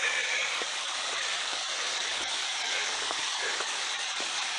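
Steady rushing of a mountain waterfall, Gibbs Falls.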